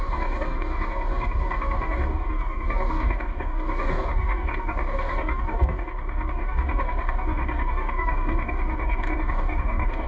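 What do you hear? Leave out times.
Sailboat's outboard motor running steadily at a constant speed.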